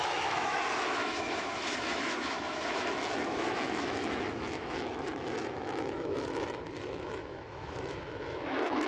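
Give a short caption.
Lockheed Martin F-35 Lightning II's Pratt & Whitney F135 jet engine passing in a display flypast.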